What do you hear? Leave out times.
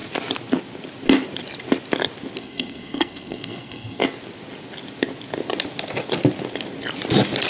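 Close-miked biting and chewing of hard clay coated in wet grey clay.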